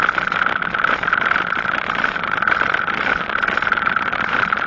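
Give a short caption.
Gazelle Paris C7 electric bicycle riding steadily on tarmac: a continuous hum of tyres and drive with a constant mid-pitched whine.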